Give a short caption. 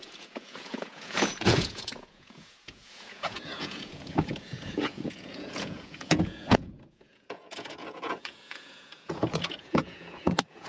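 Handling noises of getting into a pickup truck's cab: a run of knocks, thunks and clicks.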